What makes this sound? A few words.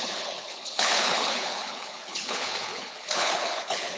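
badminton racket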